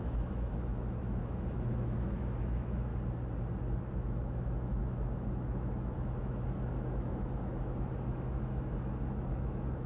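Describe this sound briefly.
Car driving at a steady pace: a low, even rumble of engine and road noise with a steady engine hum underneath.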